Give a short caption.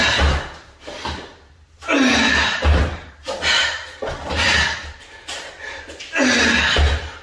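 A man breathing hard from exertion during dumbbell plank rows.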